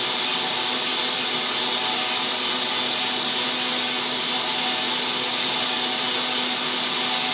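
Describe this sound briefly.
Electric stand mixer whisking eggs and sugar in a stainless steel bowl.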